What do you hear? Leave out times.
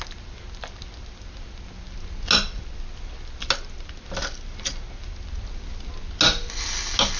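Metal fork working through slow-cooked chicken in a crock pot: a few sharp clicks of the fork against the pot.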